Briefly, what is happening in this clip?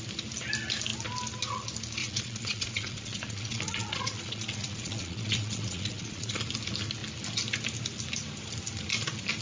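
Fish pieces deep-frying in a pan of hot oil: a steady sizzle with frequent sharp crackles.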